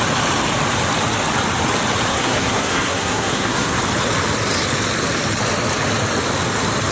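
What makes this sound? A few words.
rushing water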